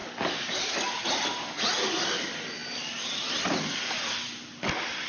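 Electric R/C monster truck's motor whining and revving as it drives and jumps over ramps, its tyres scrabbling on concrete, with a few sharp knocks from landings: two just after the start and one near the end.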